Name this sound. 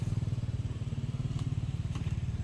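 engine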